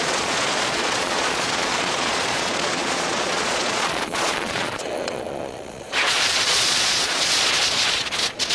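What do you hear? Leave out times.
Wind rushing over the microphone of a skier's camera during a downhill run, mixed with skis hissing and scraping over packed snow.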